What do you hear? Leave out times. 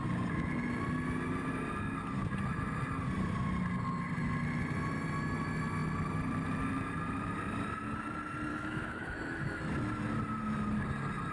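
ASA speed truck's racing engine heard from inside the cab, very loud.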